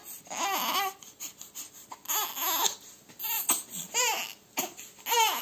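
Newborn baby fussing in a pram: a series of short, rising-and-falling whimpering cries, about one a second.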